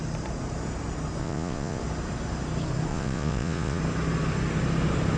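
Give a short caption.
Engine of a passing motor vehicle.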